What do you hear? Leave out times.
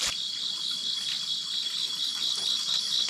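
Night-calling insects in a steady, high, rapidly pulsing trill.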